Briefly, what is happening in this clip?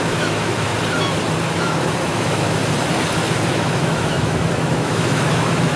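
Steady wash of the sea with a low, steady engine drone from a motor cruiser underneath.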